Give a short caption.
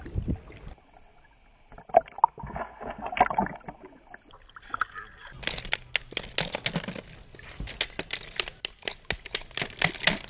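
River water sloshing and splashing right at the microphone.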